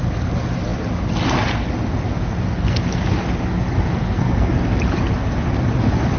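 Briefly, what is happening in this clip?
Wind blowing across the microphone at the water's edge.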